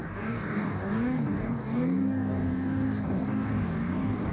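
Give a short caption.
Ski-Doo Summit 850 snowmobile's two-stroke engine being revved hard and let off again and again while it is ridden through deep powder.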